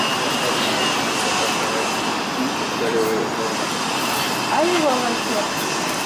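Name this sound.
engine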